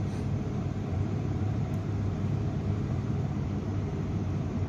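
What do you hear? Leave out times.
A metal spoon stirring dry, crumbly grain in an aluminium pot, with a few light clinks of the spoon against the pot.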